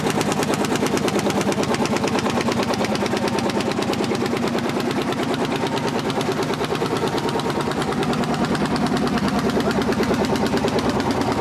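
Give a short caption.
Landini L55 hot-bulb single-cylinder two-stroke engine running hard under plough load, giving a rapid, even train of loud exhaust beats.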